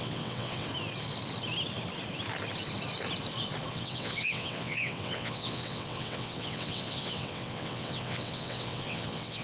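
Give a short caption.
Forest ambience: a steady, high-pitched insect drone with many short, falling bird chirps over it, and two louder chirps late on.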